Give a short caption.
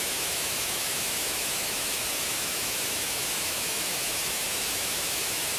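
Rocket engine firing on a static test stand: a loud, steady rushing noise that starts abruptly at ignition and holds evenly through the burn.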